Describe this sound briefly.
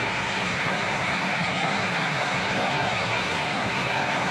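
OO gauge model trains running on the layout.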